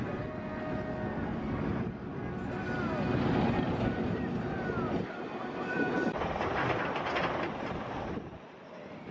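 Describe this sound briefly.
Bolliger & Mabillard stand-up roller coaster train running on its steel track, a loud rushing rumble.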